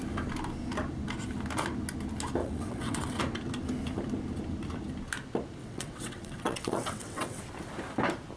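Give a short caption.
Irregular light clicks and taps of hands handling small plastic toy parts.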